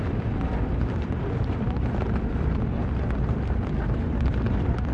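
Rain falling on puddles and wet pavement: a steady hiss of rain with many small drop ticks over a heavy low rumble.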